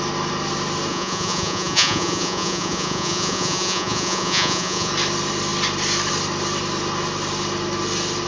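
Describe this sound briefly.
Hand scraping and rubbing across a perforated metal table top, a steady scratchy sound with a few sharp knocks. A running machine hums steadily underneath.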